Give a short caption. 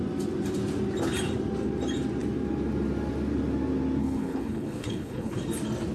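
Karsan Bredamenarinibus Avancity+L CNG city bus heard from inside the cabin while driving: a steady engine and drivetrain drone with a fainter whine that falls and rises in pitch as the speed changes. Scattered rattles and knocks from the bus body come through it.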